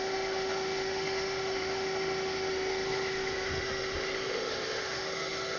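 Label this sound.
motor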